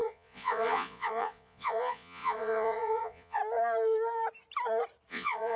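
A one-year-old Walker coonhound baying at a caged raccoon: a rapid string of about eight loud, pitched calls, short barks mixed with longer drawn-out bays.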